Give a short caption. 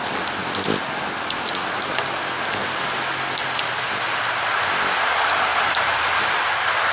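Steady rain, with drops ticking sharply on the feeder's clear plastic rain shield.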